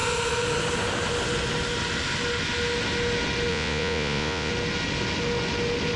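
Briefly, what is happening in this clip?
7-inch FPV quadcopter's Brother Hobby 2507 1500KV motors and 7040 triblade propellers whining at a steady pitch in forward flight, over a steady rush of wind noise.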